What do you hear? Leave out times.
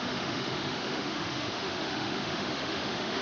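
Steady machinery noise of a running plastic pipe extrusion line: extruder drive motor and gearbox, barrel cooling blowers, and water-cooled pipe take-off, an even hiss with a faint hum underneath.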